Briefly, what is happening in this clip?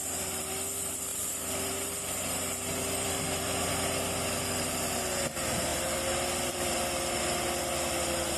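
Massey Ferguson 385 tractors' four-cylinder diesel engines running hard under load, pulling a fully loaded sugarcane trolley that is stuck.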